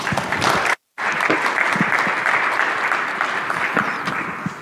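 Audience applauding, many hands clapping together, fading away near the end. The sound cuts out completely for a moment about half a second in.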